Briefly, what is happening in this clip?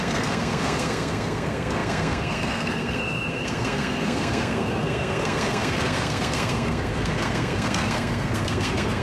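Intermodal freight train cars rolling past over a railroad diamond crossing: a steady rumble of wheels on rail with rapid clicks and clacks from the joints.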